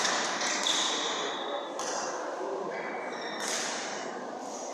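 Badminton racket strikes on a shuttlecock, a few sharp hits echoing in a large hall, with court shoes squeaking on the floor as players move.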